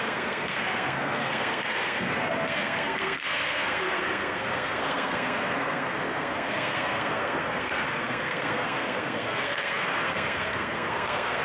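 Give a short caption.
Ice hockey play heard from rinkside: a steady scrape and hiss of skates on ice with scattered sharp clacks and thuds of sticks, puck and boards, and voices of players and spectators in the background.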